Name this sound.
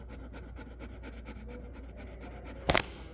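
dog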